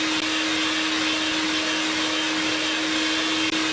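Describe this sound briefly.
Electric hand mixer running at a steady speed, its beaters whipping heavy cream and melted chocolate into chocolate mousse in a glass bowl, with an even motor hum.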